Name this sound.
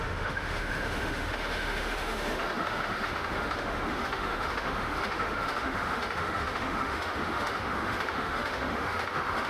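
steam train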